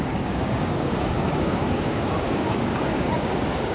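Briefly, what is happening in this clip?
Beach ambience: a steady rush of surf washing in over the shallows, with the faint babble of many voices from the crowd on the beach.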